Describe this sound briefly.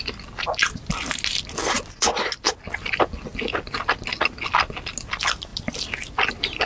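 Close-miked mouth sounds of someone eating thick cheese-covered pizza: bites into the crust and steady chewing, with many short, irregular crunches.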